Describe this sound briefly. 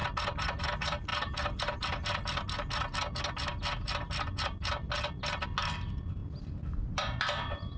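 Ratchet wrench clicking as a bolt is run into the stabilizer-spike holder of a tractor bale spike: a few uneven clicks.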